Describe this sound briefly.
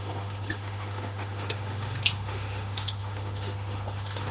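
People eating with their hands: soft chewing and small clicks of fingers and food against plates, over a steady low hum.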